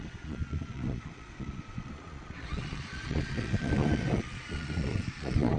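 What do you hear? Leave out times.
Heavy game-fishing reel whirring under strain during a fight with a big fish.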